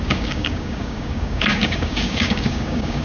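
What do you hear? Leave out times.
Hardcover book being handled: irregular sharp taps and clicks of fingers and nails on the cover and boards.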